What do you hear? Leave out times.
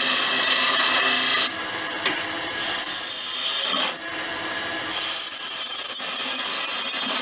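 Woodturning gouge cutting a spinning sycamore blank on a lathe, refining its outside shape.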